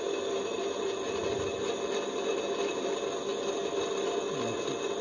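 Electric bench grinder running steadily with an even hum and whine, the wheel spinning free with no tool pressed to it.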